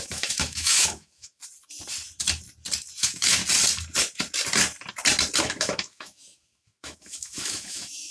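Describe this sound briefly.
A cardboard comic mailer being torn open and the comics inside handled.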